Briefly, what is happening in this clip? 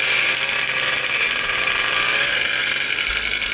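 A racing snowmobile's two-stroke engine running hard at high revs.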